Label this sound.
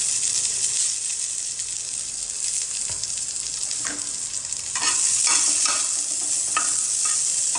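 frying pan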